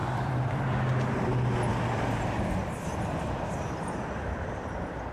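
Ford Focus ST driving past at speed, its engine note loudest about one and a half seconds in and then fading away, over the hiss of street traffic.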